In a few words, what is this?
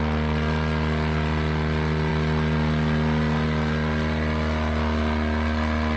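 tractor engine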